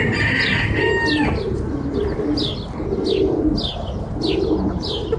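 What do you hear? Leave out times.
Birds in the background.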